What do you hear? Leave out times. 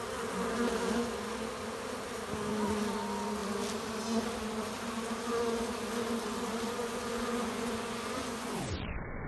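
A busy honeybee colony at the hive entrance: many bees buzzing at once in a steady, even hum, the sign of heavy flight activity.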